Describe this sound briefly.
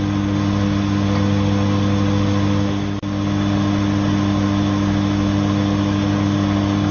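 Milling machine's electric motor and spindle running with a steady hum while a centre drill is fed into a cast iron axlebox block.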